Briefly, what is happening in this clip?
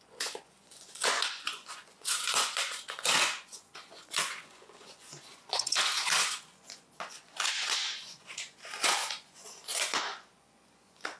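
A corrugated cardboard shipping box being pulled open by hands.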